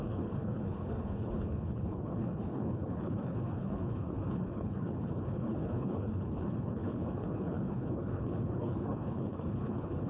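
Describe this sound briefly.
Steady road and engine noise inside a moving car's cabin at highway speed, a low rumble of tyres and engine.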